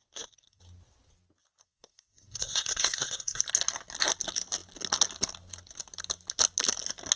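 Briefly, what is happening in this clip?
Foil trading-card pack wrappers crinkling and tearing as packs are opened by hand. The crinkling comes in several bouts with short pauses between.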